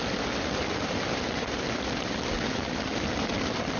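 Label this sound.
rain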